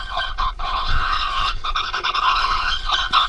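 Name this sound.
goose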